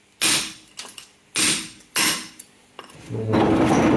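Hammer striking a hand chisel against a granite blank on a lathe, three sharp blows, the last two close together, chipping stone off the rough edge of a blank that was drilled off-centre.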